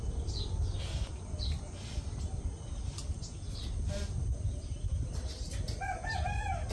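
A rooster crows once, a wavering call of about a second near the end. A few short, high bird chirps come in the first two seconds, over a steady low rumble.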